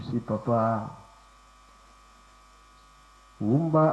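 A man's voice speaking into a handheld microphone for about a second. Then a pause of about two and a half seconds where only a steady electrical hum is heard, and his voice starts again near the end.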